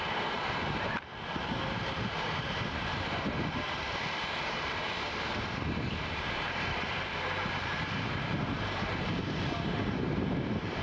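Jet airliner engines running: a steady rushing noise with a thin, high, steady whine on top.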